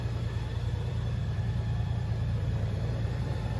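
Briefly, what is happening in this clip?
Honda GL1800 Gold Wing's flat-six engine idling steadily.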